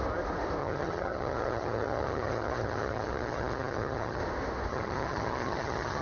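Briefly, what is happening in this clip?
Freight cars rolling past: a loud, steady rumble of steel wheels on rail, with clickety-clack over the rail joints.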